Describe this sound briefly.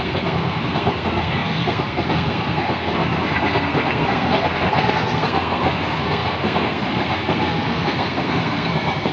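Indian Railways train horn sounding two long blasts.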